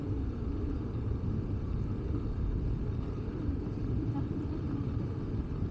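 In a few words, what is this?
street traffic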